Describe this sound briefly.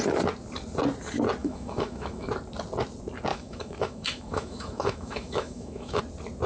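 Close-miked chewing of kkakdugi (radish kimchi) fried rice, a rapid run of wet mouth clicks and crunches.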